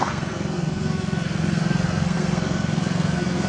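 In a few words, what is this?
motor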